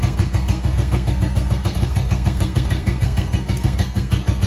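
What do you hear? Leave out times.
Yamaha air-cooled V-twin cruiser engine idling steadily with an even, slightly lumpy exhaust pulse. It is running off a cordless-tool battery clipped to its battery leads in place of its own battery.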